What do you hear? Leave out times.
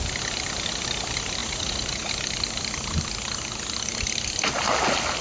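Hooked bass thrashing and splashing at the water's surface on a buzzbait.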